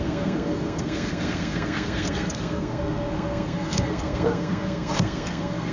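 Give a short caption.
Grooming scissors snipping a Lhasa Apso puppy's coat: a few isolated sharp snips.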